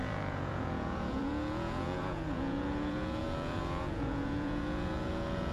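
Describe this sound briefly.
Motorcycle engines at full throttle, accelerating hard in a drag race. The pitch climbs and drops back at each upshift, several times, over wind rush.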